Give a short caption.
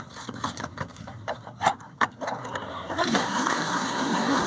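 A series of clicks and knocks.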